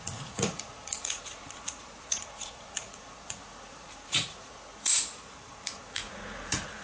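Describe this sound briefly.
Plastic K'nex rods and connectors clicking and snapping together as pieces are fitted by hand. The clicks are irregular.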